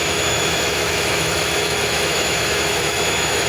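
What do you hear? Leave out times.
Fadal 3016 vertical machining center's spindle running with a loud, steady high-pitched whine over a low hum.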